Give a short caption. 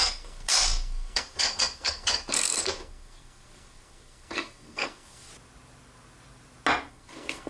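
Metalworking and assembly sounds: a spiral-flute tap cutting threads into a steel angle.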